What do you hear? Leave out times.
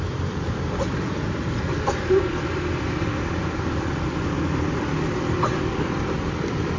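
Steady low rumble of outdoor vehicle noise, with a few faint clicks and knocks.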